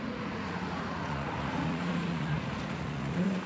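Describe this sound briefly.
Mercedes 500 SLC Group 2 race car's V8 under hard acceleration uphill.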